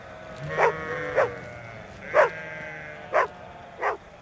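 A tightly packed flock of sheep calling: drawn-out bleats overlaid with short, sharp calls that drop in pitch, coming about once a second.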